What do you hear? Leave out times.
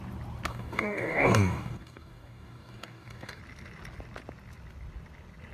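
Recumbent trikes riding off on a paved trail.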